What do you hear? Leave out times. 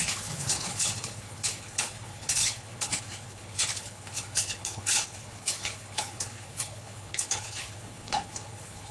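Batter-coated eggplant slices deep-frying in oil on high heat, a steady sizzle, with a metal slotted spatula clicking and scraping against the kadai many times as the slices are turned in the oil.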